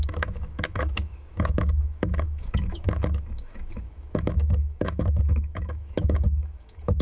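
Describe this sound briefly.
Great tits at a wooden bird feeder: frequent sharp knocks and low thumps on the wood as they land, hop and peck at seed.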